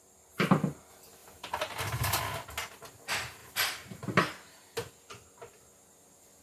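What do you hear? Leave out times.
A screwdriver backing screws out of the plastic housing of a CNY E960 embroidery machine, with a run of clicks, knocks and plastic rattles as the housing is handled and pulled apart.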